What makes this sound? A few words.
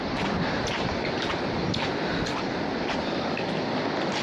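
footsteps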